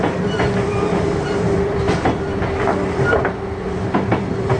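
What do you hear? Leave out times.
Kintetsu 6200 series electric train running, with a motor and gear whine that slowly drops in pitch.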